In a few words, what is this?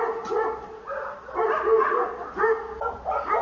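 dog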